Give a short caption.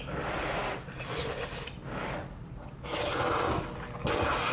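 Black bean noodles being slurped in a run of about five hissing sucks.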